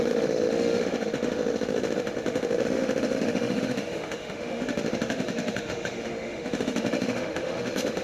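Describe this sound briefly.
Yamaha YZ250 two-stroke dirt bike engine being ridden hard, the throttle opened in repeated surges and rolled off between them.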